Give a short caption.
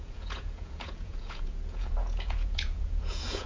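Close-miked chewing of tuna-stuffed squid, full of wet mouth clicks and smacks, over a steady low hum.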